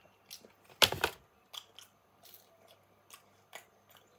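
Close-up chewing of a slice of pepperoni pizza: soft, wet mouth clicks and smacks, with one louder, noisier burst about a second in.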